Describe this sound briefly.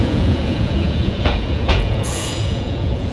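Class 156 diesel multiple unit running slowly through the station. There is a steady low engine rumble.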